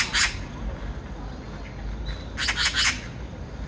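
Oriental magpie chattering: a quick run of harsh, rasping notes at the start, then a second run of about four notes around three seconds in.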